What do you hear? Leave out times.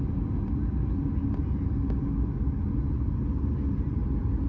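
Cabin noise inside a Boeing 737 MAX 9 on approach: a steady loud rumble of airflow and its CFM LEAP-1B engines.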